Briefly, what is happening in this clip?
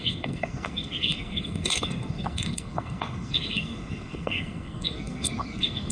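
Close handling of an opened freshwater mussel and its pearls: scattered sharp clicks and taps of pearls and shell, with small wet tearing sounds from the flesh, and birds chirping in the background.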